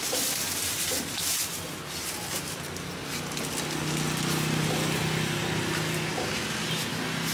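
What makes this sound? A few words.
traffic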